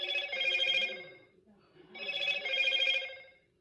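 A telephone ringtone ringing twice, each trilling ring about a second and a half long.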